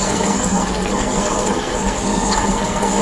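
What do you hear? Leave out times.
Steady running water in a goldfish aquarium, with a faint constant hum beneath it.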